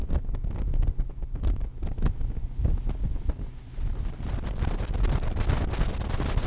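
Wind buffeting the microphone on a boat out on the lake: a loud, low, gusty rumble with crackle, cutting in suddenly just after the start.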